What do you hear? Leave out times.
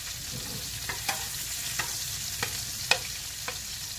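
Butter and a little oil frying with a steady sizzle in a stainless steel pan, stirred with a metal spoon that gives scattered sharp clicks against the pan.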